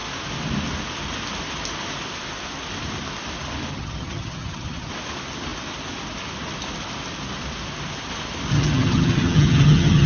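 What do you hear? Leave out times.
Steady heavy rain falling.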